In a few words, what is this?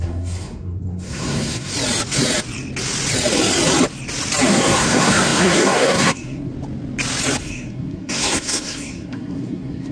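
power tool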